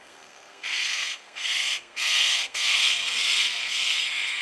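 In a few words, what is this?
animal calls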